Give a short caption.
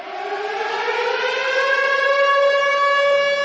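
Outdoor warning siren sounding a long wail.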